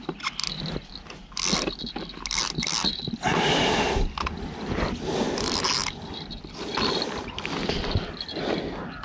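Spinning fishing reel being handled and cranked in short spells, its gears whirring and clicking, with sharp clicks in between.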